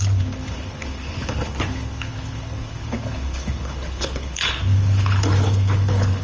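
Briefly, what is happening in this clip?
Close-miked chewing and biting of raw salmon sashimi topped with salmon roe: soft wet bites and scattered sharp mouth clicks and smacks.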